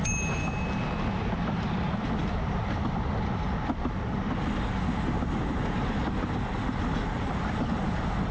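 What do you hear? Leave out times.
Steady wind buffeting and road rumble from riding a bicycle along a road.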